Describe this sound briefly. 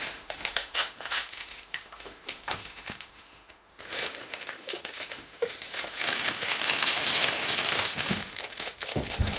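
Loose plastic LEGO pieces clicking and clattering onto a wooden tabletop as a paper LEGO parts bag is shaken out and crinkled.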